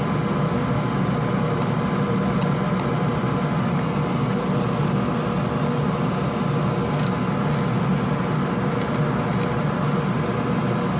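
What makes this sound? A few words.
machine hum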